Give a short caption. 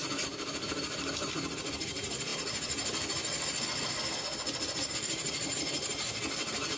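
Rusty steel blade of an old meat axe being scrubbed by hand with an abrasive tool, rapid rubbing strokes scraping off the rust.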